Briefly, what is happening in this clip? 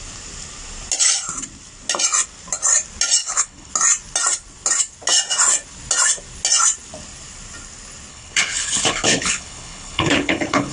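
Wooden spatula stirring and tossing boiled instant noodles into masala in a nonstick kadai: quick scraping and knocking strokes against the pan, over a faint sizzle of frying.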